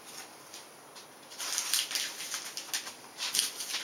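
Scratchy rustling and scraping of plastic contact paper being handled and trimmed on a foam wing, in short irregular bursts starting about one and a half seconds in.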